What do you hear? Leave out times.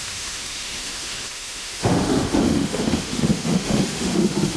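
Steady rain with thunder.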